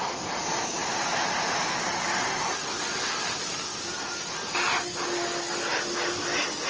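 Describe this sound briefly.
Compressed-air gravity-feed paint spray gun hissing steadily as it sprays paint onto a bicycle frame.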